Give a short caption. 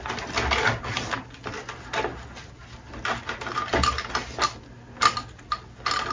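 Ribbon being handled and looped into a Bowdabra bow maker: faint, irregular rustling and crinkling of metallic ribbon, with scattered light clicks.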